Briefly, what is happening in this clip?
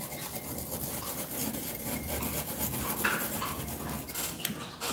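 A paintbrush rubbing paint through a stencil onto a board: a faint, steady scratchy scrubbing.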